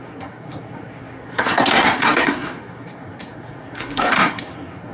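Metal hand tools clattering as they are picked up and handled on a workbench, in two bursts: a longer, louder rattle about two seconds in and a shorter one near the end.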